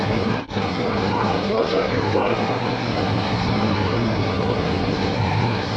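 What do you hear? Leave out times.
Top Fuel dragster's supercharged nitromethane V8 running, a loud continuous noise broken by three short gaps at edits, with a voice heard beneath it in places.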